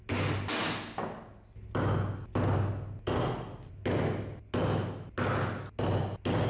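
Hand axe chopping into a piece of wood on a chopping block: a steady run of sharp chops, about two a second, each blow dying away quickly.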